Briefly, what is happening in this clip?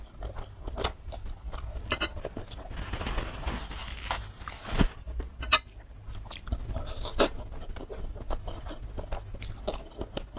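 Close-up eating of instant noodles in spicy broth.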